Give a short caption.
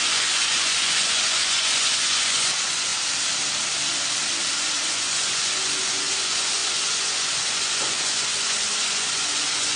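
Beef liver and sliced onion frying in a skillet, a steady sizzle.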